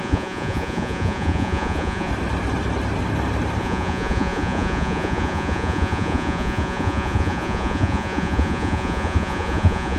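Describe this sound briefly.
Renault 320dCi dump truck's diesel engine running steadily while the tipper body is lowered.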